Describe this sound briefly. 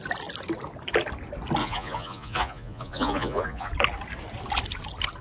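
A canoe paddle's carbon blade dipping into the water, with irregular small splashes and water dripping and trickling off the blade.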